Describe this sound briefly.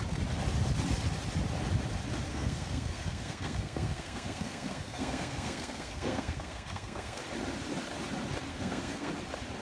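Wind rushing over the microphone and a snowboard's edge scraping across the snow while carving downhill, the rushing noise swelling and easing as it goes.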